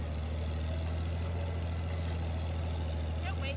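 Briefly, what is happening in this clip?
Tractor engine running steadily under way while pulling a hay rake, a loud constant low hum.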